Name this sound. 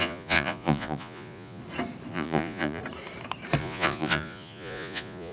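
impact wrench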